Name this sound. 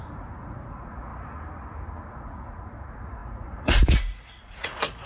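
rifle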